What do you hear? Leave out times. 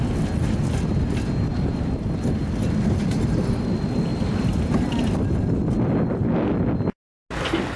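A tram running away along the street.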